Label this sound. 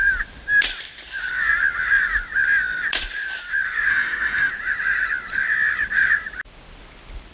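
shotgun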